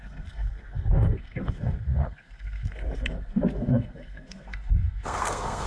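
Muffled underwater sound in a swimming pool: irregular dull knocks and thuds with some bubbling gurgle as a diver handles a submerged motorcycle and its tie-down strap. Near the end it switches suddenly to an open-air steady hiss.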